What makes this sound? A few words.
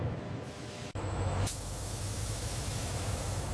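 spray nozzle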